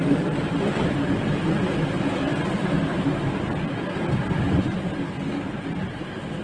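V/Line passenger carriages rolling past close by: a steady rumble of wheels on rail that eases slightly near the end.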